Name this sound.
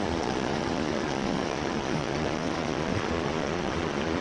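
creek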